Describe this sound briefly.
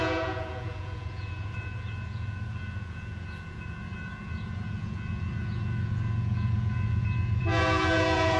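BNSF ES44DC diesel locomotive sounding its air horn in the grade-crossing signal, long, long, short, long, over the low rumble of its engine, which grows louder as the train approaches.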